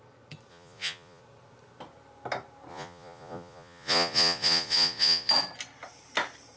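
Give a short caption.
Hammer strikes on steel machine parts: two quick runs of about eight sharp, ringing blows each, with scattered clinks of metal parts between them.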